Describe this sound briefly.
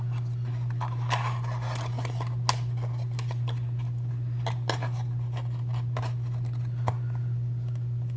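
Beauty products and their packaging being handled and rummaged in a box: soft rustling with a few sharp little clicks scattered through, over a steady low hum.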